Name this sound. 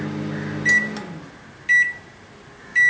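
microwave oven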